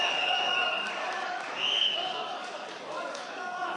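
Referee's whistle blown twice to start the wrestling bout: a long blast of about a second, then a shorter, slightly higher one. Shouting voices carry on underneath.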